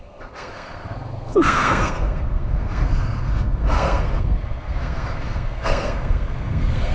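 Motorcycle being ridden over gravel, its engine mixed with heavy wind buffeting on the microphone. The rough noise starts with a brief falling tone about one and a half seconds in and surges a few times.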